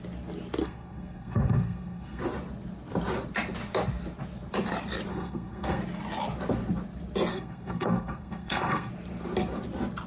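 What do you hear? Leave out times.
Metal spoon scraping and clicking against a plastic measuring cup while scooping and levelling mayonnaise, in irregular short scrapes and taps. A few louder knocks stand out.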